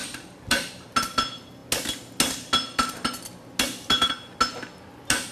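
Hand hammer striking a hot steel bar on an anvil, about two blows a second, with a metallic ring after many strikes. The bar end is being upset to gather material into the toe of a horseshoe.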